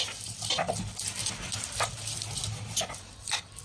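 Stainless steel potato masher pressing boiled potatoes in a metal bowl, giving irregular metallic taps and clicks as it knocks against the bowl, the sharpest about three and a half seconds in.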